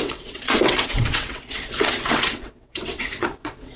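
A few irregular knocks and clatters of metal kitchenware being handled, from the stainless steel meat grinder's parts and metal bowls; the grinder's motor is not running.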